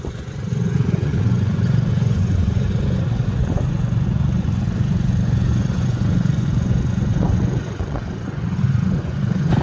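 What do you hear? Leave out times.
Motorcycle engine running steadily under way, the note dropping briefly a few times as the throttle is eased.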